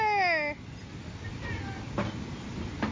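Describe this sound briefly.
Electric bumper cars running with a steady hum and hiss and scattered clicks and knocks.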